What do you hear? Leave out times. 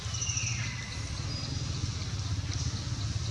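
A steady low rumble.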